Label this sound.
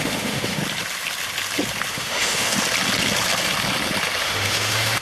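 stream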